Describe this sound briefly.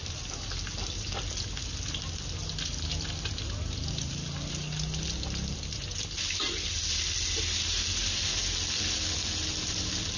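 Food sizzling in hot oil in a pan, with scattered clicks of a utensil stirring.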